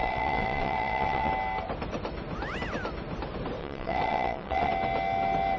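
Toy train set running with a continuous rattling rumble, and a multi-tone train horn blowing: one long blast, then a short one and a longer one near the end. A brief rising-and-falling whistle sounds about halfway through.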